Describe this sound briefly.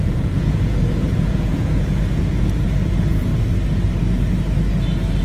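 Steady low rumbling background noise with no clear events in it.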